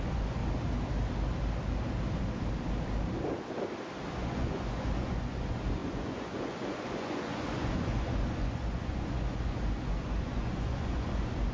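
Strong wind buffeting the microphone on an open ferry deck: a loud low rumble with a rushing hiss. It eases briefly about three and a half seconds in and again around six and a half seconds in.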